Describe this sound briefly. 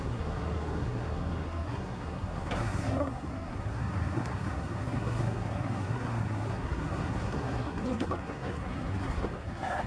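Street traffic of motorcycles and motorized tricycles (motorcycles with sidecars), their small engines running in a steady low drone, with voices in the background.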